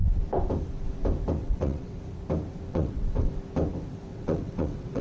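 Irregular light clicks and taps of writing on a board, about two or three a second, over a faint steady hum.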